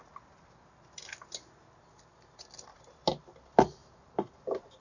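A marine stereo's wiring harness and plug connectors being fed through the mounting hole in a boat's dash: a light rustle, then four short knocks, the second the loudest.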